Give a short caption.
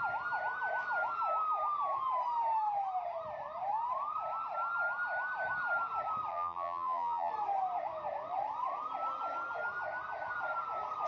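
Ambulance siren sounding continuously.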